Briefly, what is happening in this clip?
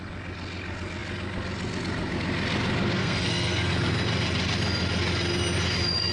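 Freight train of container wagons rolling past, wheels squealing in high tones with clicks over the rail joints.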